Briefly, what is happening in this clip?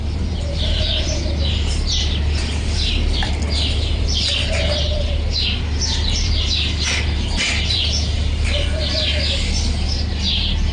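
Small birds chirping rapidly and continuously.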